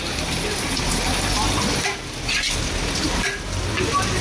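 Perforated metal ladle scooping and stirring biryani rice in a large aluminium pot, the rice rustling steadily, with several sharp clinks of metal on metal in the second half.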